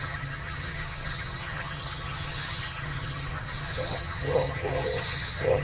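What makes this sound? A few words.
insects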